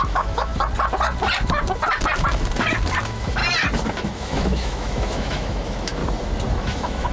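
Chickens clucking in quick short notes through the first few seconds while a hen is handled, thinning out after that. A steady low rumble runs underneath.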